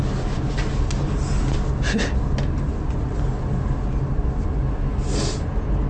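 Small passenger lift rising between floors, a steady low hum of the car in motion, with a few light clicks and two brief rustles.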